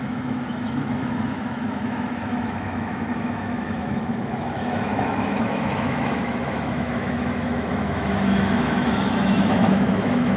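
Passenger train running, heard from inside the carriage as a steady rumble that grows a little louder about halfway through.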